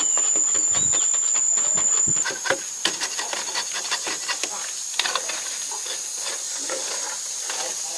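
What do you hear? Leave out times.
Hand hoes chopping and scraping at hard clay soil, heard as a fast run of sharp ticks.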